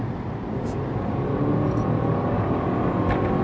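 Turbocharged flat-four engine of a 2005 Subaru Legacy GT accelerating hard on a test pull, heard from inside the cabin: the engine note climbs steadily in pitch and grows louder as the revs build.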